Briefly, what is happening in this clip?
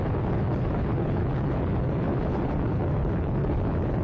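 Space Shuttle Atlantis's two solid rocket boosters and three main engines roaring steadily during the climb after liftoff.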